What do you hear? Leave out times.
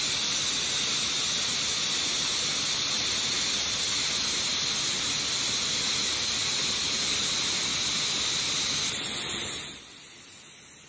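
F-15C Eagle's Pratt & Whitney F100 turbofan engines running during a hot refuel: a loud, steady rushing hiss with a high whine.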